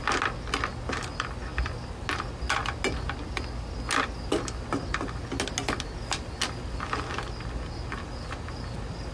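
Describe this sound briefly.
A plastic spatula scraping and knocking in a nonstick wok as seafood with shells is stirred in a boiling beer sauce: irregular clicks and clatters, with a few louder knocks.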